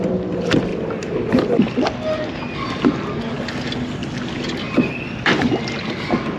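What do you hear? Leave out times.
Small boat on the water.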